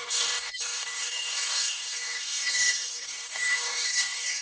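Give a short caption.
Table saw cutting a shallow groove into the edge of 3/4-inch plywood, the blade singing steadily through the wood.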